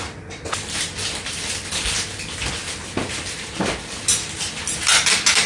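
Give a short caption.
Kitchen dishes and utensils clinking and knocking as soup is served into a bowl: a few scattered knocks.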